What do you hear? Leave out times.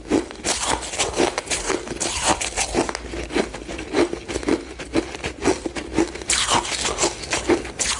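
Chewing and crunching of powdery shaved frozen ice.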